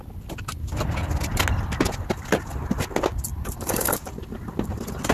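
Hands working a car's plastic airbox and intake loose: scattered clicks, clunks and knocks of plastic parts and clips being handled, with the sharpest knock about two seconds in.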